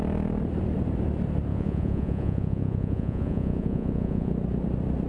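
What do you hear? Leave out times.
KTM motorcycle engine running under way, mixed with steady wind rush on the camera microphone; the engine pitch rises and falls a few times with the throttle.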